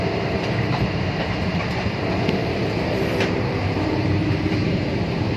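Steady airliner cabin noise: the even hum and hiss of the aircraft's ventilation and engines heard from inside the passenger cabin.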